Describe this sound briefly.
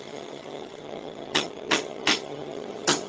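Hand hammer striking red-hot steel on a steel anvil block while forging a knot: about eleven sharp blows at an uneven pace, some in quick runs of two or three. A steady low hum runs underneath.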